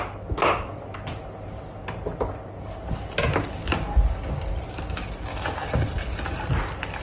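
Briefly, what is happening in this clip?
Century-old hand-cranked Alexanderwerk meat grinder working chunks of vegetables.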